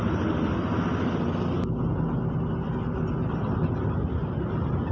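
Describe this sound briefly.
A KSRTC bus under way: steady engine and road noise.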